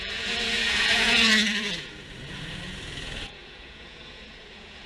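Rally car at full speed on a gravel stage, its engine note rising as it approaches and passes close by, then dropping in pitch as it goes away. The sound cuts off suddenly about three and a half seconds in.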